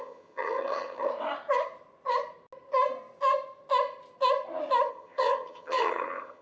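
Harbor seal pup calling: short, laugh-like calls about twice a second, with a longer call near the end.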